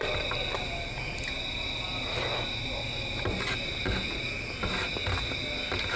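Fingers tapping and scraping on a plastic tray while picking up leftover rice, giving scattered sharp clicks, the loudest just after the start and around three and a half seconds in. Under them runs a steady high insect trill.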